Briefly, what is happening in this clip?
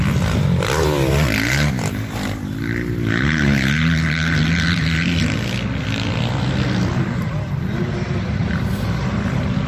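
Dirt bike engines revving on a motocross track, the engine pitch rising and falling again and again as the riders throttle up and back off over the jumps.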